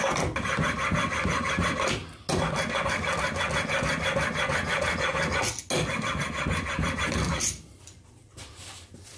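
A steel chisel bevel, held in a roller honing guide, rubbed back and forth on an ultra-fine diamond sharpening plate to polish the edge: a steady gritty rasp broken by two sharp clicks, stopping about seven seconds in.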